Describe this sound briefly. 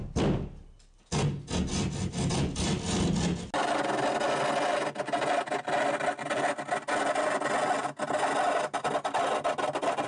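Hand drywall saw cutting a round recessed-light hole in ceiling drywall.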